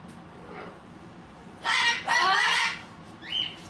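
A pet parrot gives a loud call about two seconds in, lasting about a second, then a short high whistle near the end.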